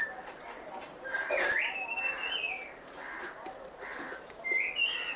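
Pet myna whistling: a few whistled calls that glide up and down in pitch, the clearest about two seconds in and again near the end, with a sharp click just after the start.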